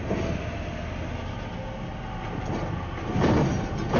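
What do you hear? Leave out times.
A heavy truck rolling off a ferry over the steel loading ramp.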